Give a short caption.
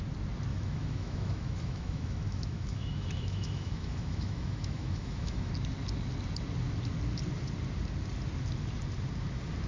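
Kittens chewing and smacking on soft wet cat food close up, with scattered wet clicks from their mouths, over a steady low rumble. A few short high chirps come and go.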